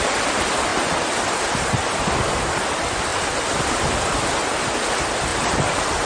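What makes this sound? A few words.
ocean waves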